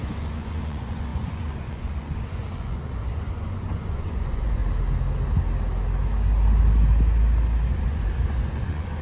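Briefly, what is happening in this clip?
Road traffic on a wet street: vehicles passing with tyre noise on the wet road surface, swelling and fading several times over a steady low rumble.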